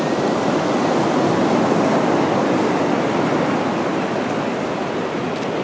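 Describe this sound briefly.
Ocean surf washing onto a sandy beach: a steady rush of noise that swells and eases slowly a few times.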